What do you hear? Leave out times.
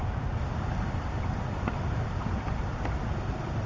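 Steady low outdoor background rumble.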